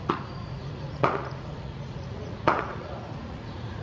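Three sharp knocks of cricket practice on a hard tiled floor between walls, with a short echo after each; the first is lighter and the second and third, about a second and a half apart, are the loudest.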